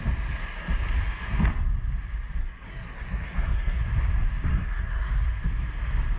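River rapids rushing around an inflatable raft, with heavy wind buffeting on the microphone. A single sharp knock comes about one and a half seconds in.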